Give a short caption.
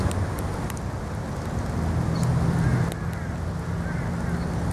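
Heavy rain falling steadily, an even wash of noise with a few sharp ticks scattered through it, over a steady low hum.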